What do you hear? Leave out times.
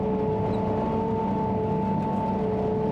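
Krone Big X self-propelled forage harvester chopping corn under load, heard inside its cab: a loud, steady machine drone with an even whine over it.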